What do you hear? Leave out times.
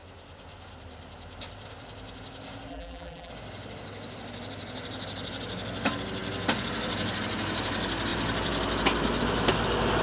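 ČD class 830 diesel railcar approaching and passing at low speed, its diesel engine running.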